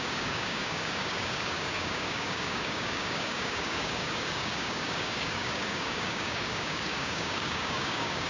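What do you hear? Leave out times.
Steady rush of falling rain and a fast-flowing river running over rocks, an even wash of water noise with no breaks.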